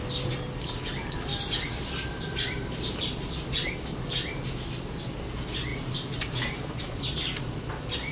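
Small birds chirping in many short, quick notes, over a low steady hum.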